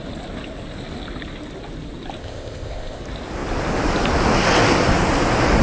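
Wind blowing steadily and fairly quietly, then sea waves breaking and churning against rocks, the surf swelling loud about halfway through.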